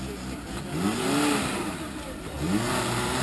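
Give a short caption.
Off-road 4x4's engine revving under load as it climbs a steep dirt slope.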